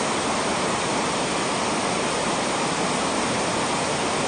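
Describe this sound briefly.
Steady rush of a shallow river flowing over a gravel riffle.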